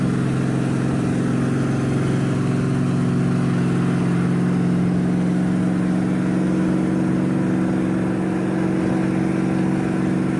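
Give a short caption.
Car engine and exhaust droning at a steady highway cruise, mixed with road and wind noise from a moving car.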